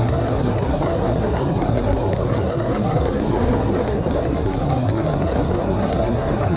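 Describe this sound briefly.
Thatcher CX5 light aircraft rolling out on the runway after landing: its engine and propeller run steadily under heavy wind rush on the underbelly-mounted action camera's microphone.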